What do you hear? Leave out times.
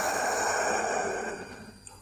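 A woman breathing slowly and audibly while holding a yoga stretch.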